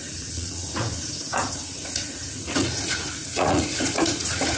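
Whole spices sizzling faintly in hot ghee in a handi. A wooden spatula stirs through them, with a series of short scrapes and knocks against the pot starting about a second in.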